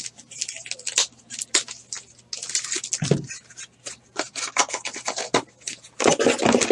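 Small cardboard trading-card box and its plastic-wrapped card being opened by hand: scattered clicks and scratches of cardboard, then a louder stretch of plastic crinkling near the end.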